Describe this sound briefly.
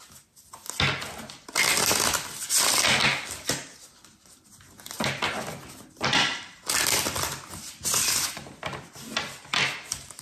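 Tarot deck being shuffled by hand.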